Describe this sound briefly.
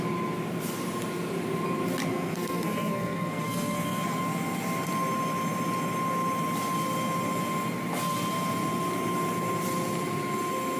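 Automatic tunnel car wash heard from inside the car: a steady rush of water spray and cloth wash curtains sweeping over the body and windshield, with a steady machine whine underneath.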